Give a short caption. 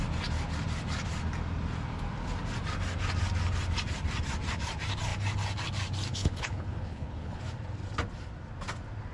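A knife scraping rapidly and repeatedly over a large catla carp, scaling the fish in quick strokes.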